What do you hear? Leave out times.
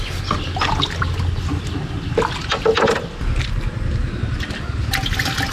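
Hooked magur (walking catfish) thrashing at the water's surface on a hand line: short bursts of splashing and dripping water.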